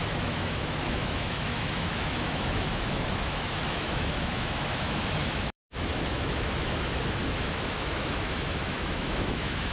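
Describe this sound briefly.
A waterfall's water rushing in a steady, loud roar.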